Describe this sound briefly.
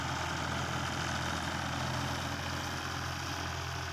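A Fiat 480 tractor's three-cylinder diesel engine runs steadily under load, pulling a cultivator through the soil.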